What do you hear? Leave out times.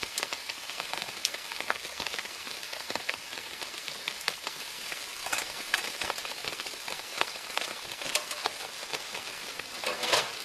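Steady rain pattering on a tarp awning overhead, with a few light knocks and clicks of cooking gear on a cutting board.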